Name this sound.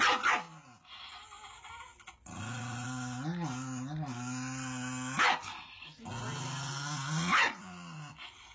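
dog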